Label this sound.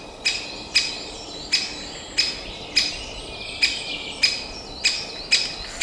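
woodpecker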